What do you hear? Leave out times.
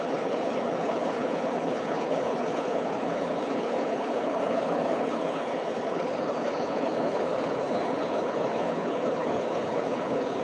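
Steady jet engine and airflow noise inside an F-16 fighter's cockpit.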